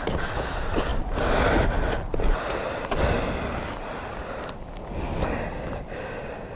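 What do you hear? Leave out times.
Footsteps crunching and sinking through deep snow, with a person's heavy breathing.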